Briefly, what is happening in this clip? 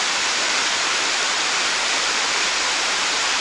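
Steady rushing of white water pouring down a rocky waterfall.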